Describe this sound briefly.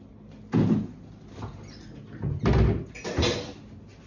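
Kitchen cupboard doors opening and closing.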